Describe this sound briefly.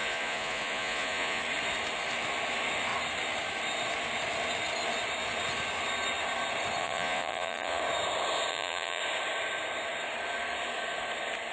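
HO scale model freight train running on its track: a steady, unbroken mechanical noise from the MTH SD70M-2 model locomotives' Proto-Sound 3.0 diesel sound system and the cars rolling on the rails, at an even level throughout.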